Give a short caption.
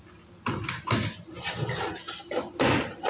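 Induction cooktop being reassembled by hand: plastic casing parts and the glass-top cover rubbing, clicking and knocking into place, in three busier stretches with scattered single clicks between.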